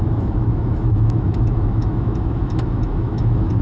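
Steady low rumble with a few faint scattered clicks.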